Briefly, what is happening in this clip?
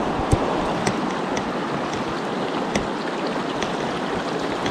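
Shallow, rocky river rushing steadily over stones, with a few sharp clicks scattered through it.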